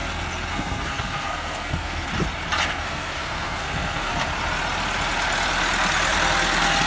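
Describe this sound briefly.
Diesel farm tractor engines running steadily while a wheeled excavator works, with several sharp clanks and knocks as it loads stones into a tractor trolley.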